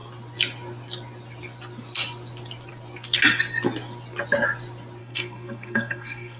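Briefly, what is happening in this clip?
Close-up eating sounds: irregular wet chewing and lip smacks from someone eating chicken and rice, with a few sharp clinks of a metal fork against a glass plate.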